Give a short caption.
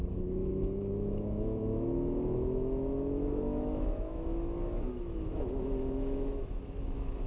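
Acura NSX's mid-mounted V6 engine heard from inside the cabin at speed on track.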